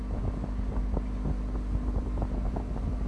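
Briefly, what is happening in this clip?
Motorboat engine running steadily under way, with the wake rushing behind and gusts of wind buffeting the microphone.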